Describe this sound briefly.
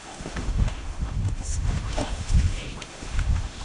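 Canoe paddle strokes and river water splashing against the hull, with wind buffeting the microphone in uneven gusts.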